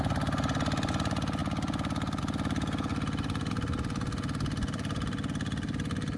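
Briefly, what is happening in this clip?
Single-cylinder diesel engine of a Kubota-type two-wheel walking tractor chugging under load as it hauls a loaded rice trailer through mud, growing louder as it comes closer.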